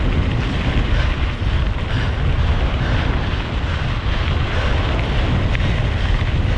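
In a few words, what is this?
wind noise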